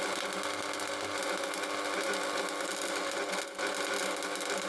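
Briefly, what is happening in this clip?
Topweld 140 transformer stick welder (buzz box) humming.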